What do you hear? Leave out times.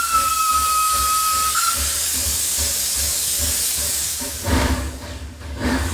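Steam locomotive.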